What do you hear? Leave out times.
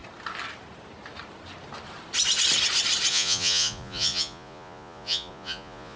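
Young barn swallows begging as a parent arrives to feed them.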